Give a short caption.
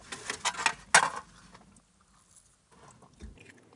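A person eating from a takeout bowl: a fork scraping and clicking in the bowl, with chewing.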